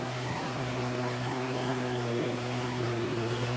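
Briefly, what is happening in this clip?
Isuzu heavy truck's diesel engine working hard under load as the tractor-trailer climbs a steep hairpin bend.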